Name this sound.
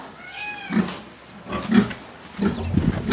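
pig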